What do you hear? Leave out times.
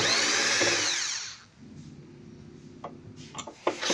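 Cordless drill-driver running in two bursts.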